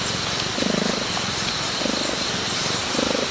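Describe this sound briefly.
Cat purring steadily, a low rumble rising and falling with each breath in and out.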